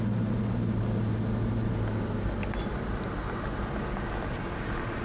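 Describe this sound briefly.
Car driving slowly in town traffic, heard from inside the cabin: steady engine hum and road noise.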